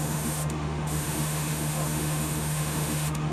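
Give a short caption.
Airbrush spraying paint onto small model parts, a steady hiss that stops briefly many times as the trigger is let off, over the constant hum of a small air compressor.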